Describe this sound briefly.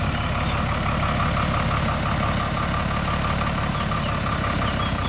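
Fiatagri 110-90 DT tractor's six-cylinder diesel engine running steadily at low revs while the tractor moves slowly back to a trailer's drawbar.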